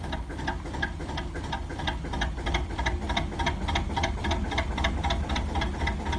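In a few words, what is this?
boat engine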